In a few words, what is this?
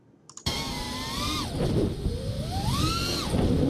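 quadcopter motors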